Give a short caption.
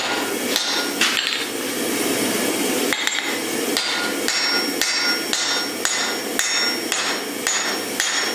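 Hand hammer striking a red-hot steel axe head on an anvil, over a steady low rush.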